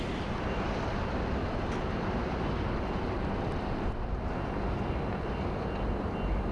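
Pilot boat's engine rumbling steadily, with a faint hiss above.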